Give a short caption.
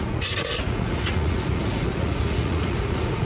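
Metal utensils and dishes clinking against stainless steel trays in a few short, sharp clatters.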